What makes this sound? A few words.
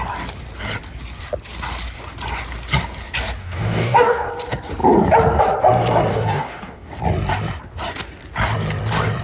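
dog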